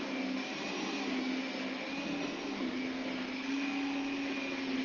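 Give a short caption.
Vacuum cleaner running steadily, its motor whine wavering slightly in pitch.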